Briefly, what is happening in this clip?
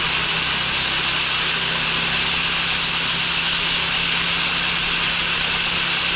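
Honda Freeway 250 cc scooter being ridden, its single-cylinder engine running under steady wind and road noise on the microphone.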